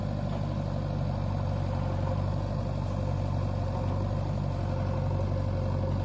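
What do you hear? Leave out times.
Swaraj 744 FE tractor's diesel engine idling steadily.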